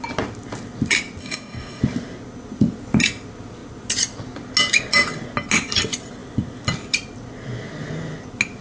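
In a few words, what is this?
tableware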